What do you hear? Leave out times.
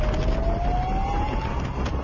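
Fire truck's siren on a slow wail.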